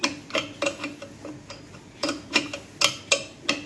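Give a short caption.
Irregular light metallic clicks and clinks of hands handling fittings and parts inside a Melag 31B autoclave, over a steady low hum.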